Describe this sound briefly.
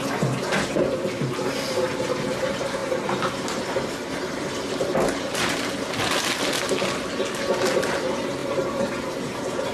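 Steady running water.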